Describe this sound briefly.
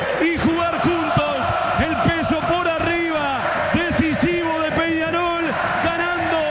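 A man speaking continuously in fast, raised-voice radio football commentary in Spanish.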